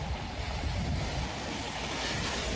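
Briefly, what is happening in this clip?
Steady traffic on a multi-lane road in falling snow: cars driving past with their tyres hissing on the wet, slushy pavement.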